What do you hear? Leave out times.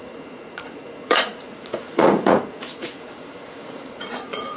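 A metal measuring spoon clinking and tapping against a rice cooker's metal inner pot as seasonings are spooned in.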